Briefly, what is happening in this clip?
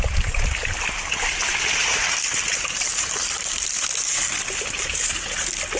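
Steady trickling water, an even hiss of running water.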